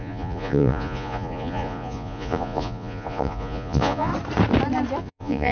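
Footsteps on a paved outdoor path with open-air ambience and brief snatches of voices. The sound drops out briefly near the end.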